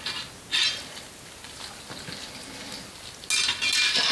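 Metal clinking and rattling of a Weber rotisserie spit fork being handled and fitted onto the steel spit rod: a faint clink about a second in, then a quick run of clinks near the end.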